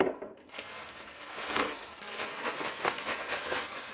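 A single knock, then individually wrapped mini chocolate bars pouring out of a large bag into a plastic pail: a dense patter of small clattering impacts with wrapper rustle.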